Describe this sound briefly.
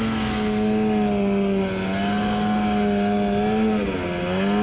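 Ski-Doo snowmobile engine running hard through deep powder, its pitch rising and falling over and over as the throttle is worked, with a rushing hiss of snow over it.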